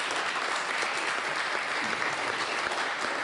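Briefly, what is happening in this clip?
Audience applauding: a few scattered claps.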